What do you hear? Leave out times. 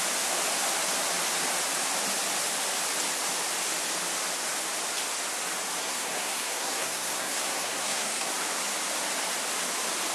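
Water dripping and trickling off the moss-covered rock walls of a narrow canyon into a shallow pool: a constant, even, rain-like hiss.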